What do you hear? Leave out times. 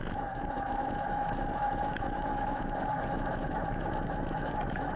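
Electric mountain bike's motor whining steadily at full Turbo assist, over rumbling tyre and wind noise.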